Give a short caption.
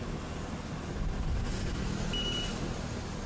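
Key-press beeps from an IFB top-load washing machine's control-panel buzzer: four short, high beeps spaced unevenly as buttons are pressed, showing the repaired PCB now responds to its buttons.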